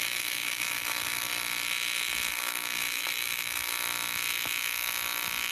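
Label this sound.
welding arc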